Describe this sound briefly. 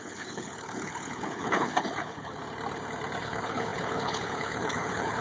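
Caterpillar crawler loader's diesel engine running steadily as the machine works and moves on its tracks.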